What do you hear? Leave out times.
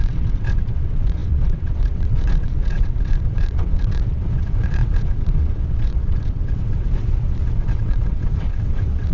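Car driving on wet cobblestones in the rain, heard from inside the cabin.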